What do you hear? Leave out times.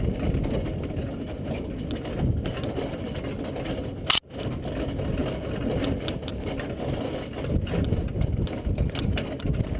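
Horse-drawn carriage moving along a dirt trail: a steady low rumble of wheels and hooves.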